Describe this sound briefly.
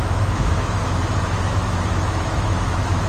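Diesel truck engine idling, a steady low drone that holds level throughout.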